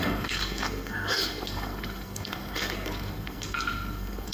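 Close-up mouth sounds of a person eating braised eel: irregular bites, sucks and chewing as the flesh is pulled off the bone, with a sharp click near the end.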